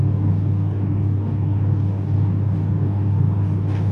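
A steady low hum, with a faint constant higher tone above it and no other sound.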